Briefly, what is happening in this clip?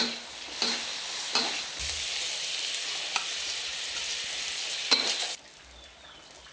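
Bamboo shoots and cured pork sizzling in a wok over a wood fire, with a metal spatula knocking and scraping against the wok.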